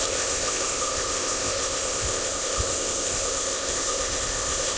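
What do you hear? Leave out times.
A few knocks.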